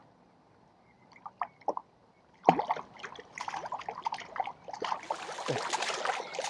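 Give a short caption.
A small koi carp splashing and thrashing at the surface of the water as it is played in to the bank on a fishing line.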